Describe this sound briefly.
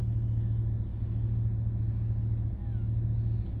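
A steady, loud low hum or rumble that holds without a break, with a light hiss above it.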